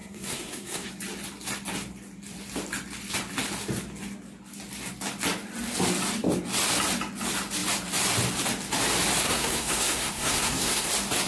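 Clear plastic wrap crinkling and rustling as it is cut with scissors and pulled off a boxed kit by hand, a stream of small crackles that grows louder and busier about halfway through.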